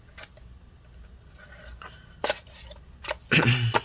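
Cardboard box and packaging being handled: scattered faint clicks and rustles, with a sharper tap about two and a half seconds in. A short vocal sound comes near the end.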